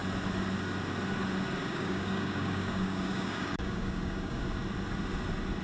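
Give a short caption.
Kubota rice combine harvester running steadily under load as it cuts and threshes rice: a loud, steady engine hum over machinery noise.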